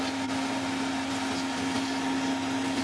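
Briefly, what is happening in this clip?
Power Curbers slipform curb machine running steadily while extruding a concrete curb: an even mechanical hum with a constant low whine.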